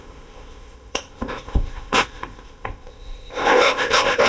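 A few light clicks and knocks as a bench vise is tightened. About three and a half seconds in, a round file starts rasping in quick, even strokes in a bolt hole of a cast epoxy resin spacer, elongating the hole.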